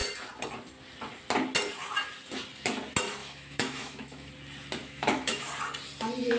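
Metal spatula scraping and knocking against an aluminium kadai in irregular strokes while stirring a thick taro-leaf and coconut mixture, with frying sizzle underneath.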